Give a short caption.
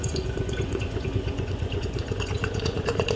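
Beer poured from a tall can into a tilted glass: a steady pour whose faint tone rises slightly as the glass fills.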